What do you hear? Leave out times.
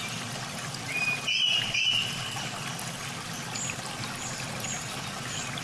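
Shallow muddy water trickling and splashing as it is worked by hand, with birds chirping now and then.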